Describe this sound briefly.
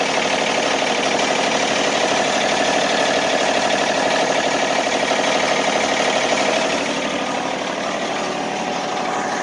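Wood-Mizer LT50 Wide sawmill's engine running steadily, left running to warm the mill and thaw its frozen water-lube line.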